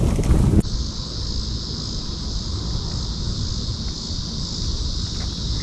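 Wind noise on the microphone cuts off about half a second in, giving way to a steady, high-pitched chorus of insects over a faint low rumble.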